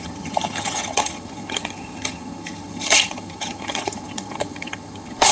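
Small plastic parts being handled: light clicks and the crinkle of a plastic bag of modular RJ11 connectors being rummaged, with one sharp plastic click about five seconds in.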